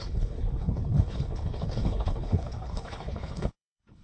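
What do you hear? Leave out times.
Wind rumbling on the microphone and water sloshing around a small outrigger fishing boat, with scattered light knocks.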